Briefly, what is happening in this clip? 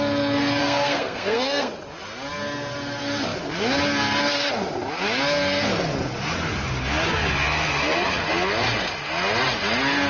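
Ski-Doo mountain snowmobile's two-stroke engine revving up and down again and again as the rider works the throttle through deep snow.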